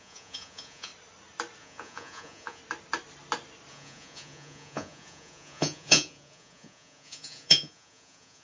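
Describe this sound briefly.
Slotted spatula scraping butter off a plate into a nonstick frying pan.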